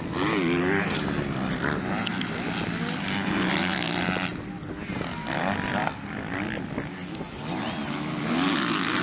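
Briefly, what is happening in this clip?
Motocross bikes' engines revving hard as they race on a dirt track. The pitch rises and falls repeatedly with throttle and gear changes.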